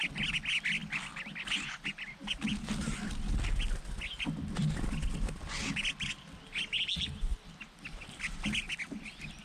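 A flock of crested finchbills calling, with short harsh chattering notes in repeated bursts. A low thud and rustle stands out about three seconds in.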